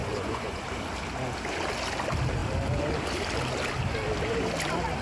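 Shallow river running over stones, a steady rushing noise with a low rumble underneath.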